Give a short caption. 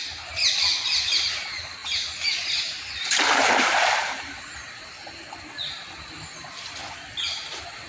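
Birds chirping and calling over a steady high whine.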